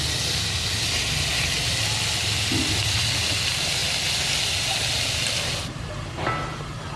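Fish steaks sizzling in hot oil and pounded spice paste in a pot, a steady loud hiss. The sizzle cuts off sharply about five and a half seconds in, leaving quieter outdoor background with a single knock.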